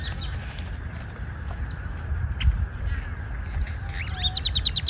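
Grackle calling: whistled notes sliding up and down at first, then a fast run of about ten clicking notes about four seconds in.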